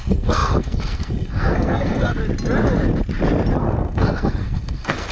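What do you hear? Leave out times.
Mountain bike ridden fast down a rough dirt and rock trail, heard from a helmet camera. Wind rumbles steadily on the microphone, and the tyres and frame clatter and knock over rocks and bumps.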